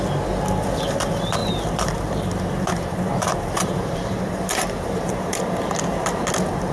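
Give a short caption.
Young white doves shuffling and preening in a straw nest: scattered light clicks and scratches with feather rustling.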